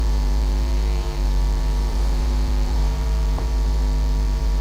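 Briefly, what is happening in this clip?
Steady electrical mains hum.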